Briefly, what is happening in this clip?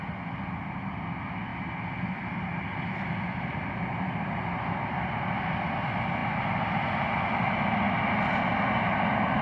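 John Deere S690 combine harvesting corn.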